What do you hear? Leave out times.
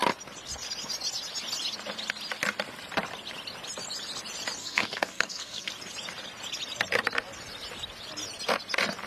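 A large crowd of caged European goldfinches chirping and twittering together without pause, with scattered sharp clicks and rustles from the birds and their wooden mesh-topped trays.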